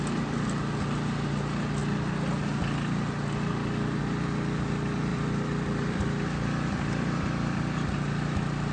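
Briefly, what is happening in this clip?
Ride-on lawn mower's small engine running steadily as the mower is driven, an even hum at constant level.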